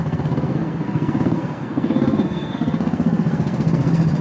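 Motorcycle engine idling with a fast, even pulsing beat; the sound cuts off abruptly near the end.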